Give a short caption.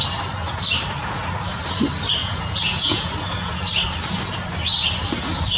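Small songbirds chirping over and over.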